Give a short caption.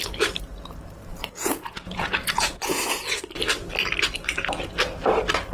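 Close-miked chewing of a sweet stevia tomato slice: a steady run of short, irregular mouth clicks and bites.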